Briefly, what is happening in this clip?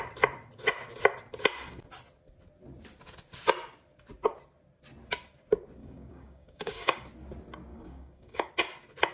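Chef's knife slicing shallots and onion on a bamboo cutting board: runs of quick, sharp knife taps against the board, broken by short pauses.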